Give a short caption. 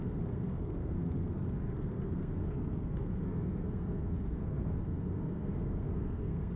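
Cabin noise inside a Boeing 787-9 rolling on the ground after landing.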